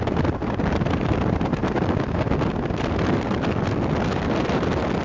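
Wind buffeting the microphone: a steady, fluttering rush of noise, heaviest in the deep end, with no tones in it.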